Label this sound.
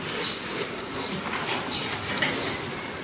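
bird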